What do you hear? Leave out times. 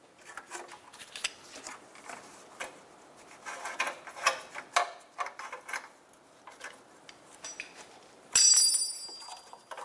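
A 22 mm open-end wrench breaking free the upstream oxygen sensor in a rusty exhaust manifold, after which the sensor is turned out: a run of irregular metal clicks, clinks and scrapes.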